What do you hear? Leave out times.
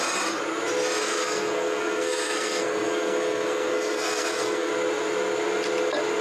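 Wood lathe running.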